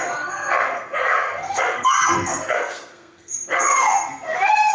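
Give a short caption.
Dogs in hospital kennels barking and whining, short pitched calls following one another closely.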